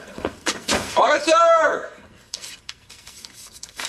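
Brown paper grocery bag rustling and crinkling as groceries are taken out, with a short vocal sound, rising then falling in pitch, between one and two seconds in.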